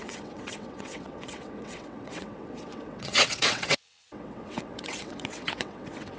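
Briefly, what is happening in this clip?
Pokémon trading cards being handled and slid one behind another, a run of light clicks and snaps over a soft rustle.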